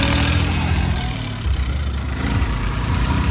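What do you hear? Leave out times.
New Holland 3600 tractor's diesel engine, fitted with a Holset turbocharger, running under way.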